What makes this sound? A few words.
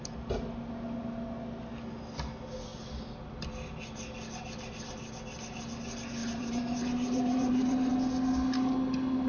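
hum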